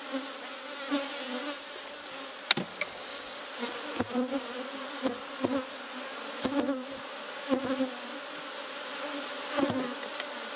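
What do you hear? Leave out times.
Honeybees buzzing around open hives: a steady hum with single bees droning close past and fading. Several sharp wooden knocks come as hive boxes are handled and set down.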